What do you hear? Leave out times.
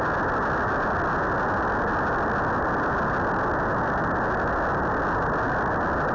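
Loud, steady rush of air streaming past a model rocket's onboard camera microphone in flight.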